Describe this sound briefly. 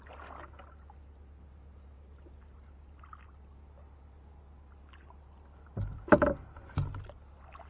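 Thumps and knocks on the hull of a small flat-bottomed boat as a man moves about in it and handles the pole, with light splashes of water.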